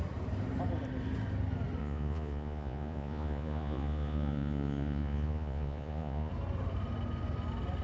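Busy roadside ambience: a steady rumble of traffic with people talking nearby, and a knife tapping as it chops green chillies on a small wooden board.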